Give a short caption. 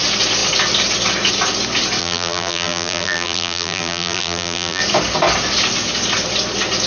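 Coconut shrimp deep-frying in hot canola oil.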